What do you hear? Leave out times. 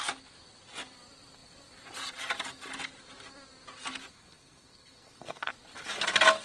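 Irregular knocks and clatter of green bamboo poles being handled and set up into a frame, a few sharp loud ones among many softer ones. A steady high-pitched insect buzz runs underneath.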